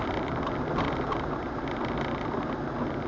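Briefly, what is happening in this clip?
Jeep Wrangler running steadily under load as it drives up a rough dirt trail, heard loud from inside the cab.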